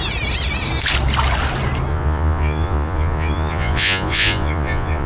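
Outdoor ambience: a steady low rumble with birds calling, a warbling call in the first second, short chirps in the middle, and several brief harsh calls.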